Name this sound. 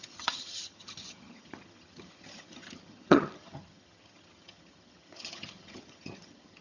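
plastic bag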